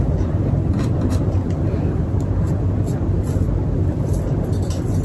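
A few faint scratchy strokes of a small edge brush through the hair along the hairline, over a steady low room hum.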